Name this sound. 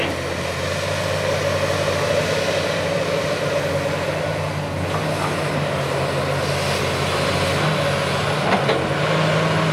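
excavator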